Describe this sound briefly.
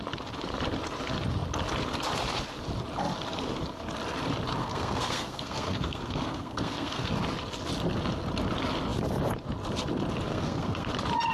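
Cross-country mountain bike ridden fast over rough dirt and gravel singletrack: wind rushing over the microphone, tyres running on the trail and the bike rattling over bumps. Brief squeaks come now and then.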